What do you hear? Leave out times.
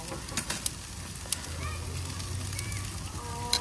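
Tomahawk steak sizzling as it cooks, with scattered pops and crackles.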